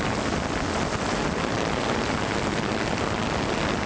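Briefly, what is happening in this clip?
3DR Solo quadcopter arming with a couple of short high beeps.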